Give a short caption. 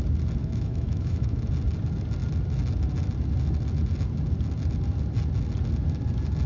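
Boeing 747-8's four GEnx engines heard from inside the cabin beside a window, spooling up for takeoff.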